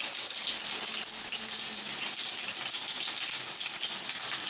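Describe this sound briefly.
Sesame-coated paneer pakodas deep-frying in hot oil in a kadai.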